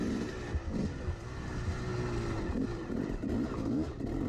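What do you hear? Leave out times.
Yamaha 250 two-stroke dirt bike engine revving up and down as it is ridden on a trail, its pitch rising and falling over and over with the throttle and the gear changes.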